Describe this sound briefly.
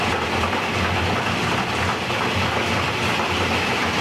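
A few light clicks and knocks of handling.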